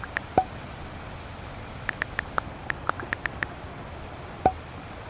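Smartphone on-screen keyboard tap clicks in two quick runs of typing. A louder pop with a short tone comes about half a second in and again about four and a half seconds in, as each chat message is sent.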